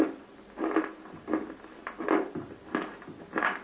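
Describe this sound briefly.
Close-miked crunching and chewing of water-soaked, full-roasted baked clay (nakumatt). It starts with scattered crackles and a few loud bites.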